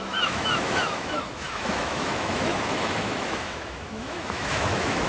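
Surf washing onto a beach, a steady rush of waves that swells and eases. The tail of a series of short high calls fades out in the first second or so.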